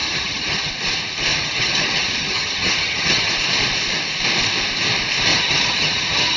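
Steady crowd noise from spectators in a large sports hall, with faint scattered clicks through it.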